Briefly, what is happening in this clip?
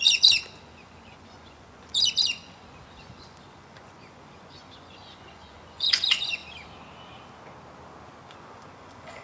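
Bird chirping in short, sharp high-pitched calls, about eight of them at irregular intervals.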